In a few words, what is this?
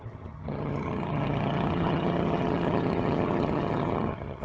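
car engine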